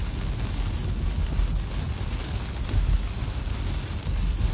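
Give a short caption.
Heavy rain hitting a moving car, heard from inside the cabin, with tyre noise on the soaked road beneath it: a steady rushing hiss over a low rumble.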